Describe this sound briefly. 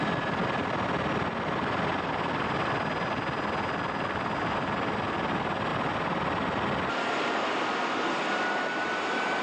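Steady helicopter cabin noise, the engine and rotor running in flight, with thin steady whines over a dense rushing noise.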